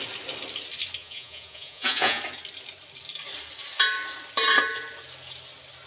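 Chopped tomatoes frying in oil in a steel pot with a soft sizzle. A steel ladle stirs them and knocks against the pot three times, each knock with a short metallic ring.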